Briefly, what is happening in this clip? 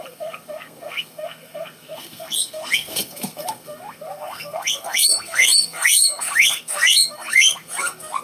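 Guinea pig wheeking.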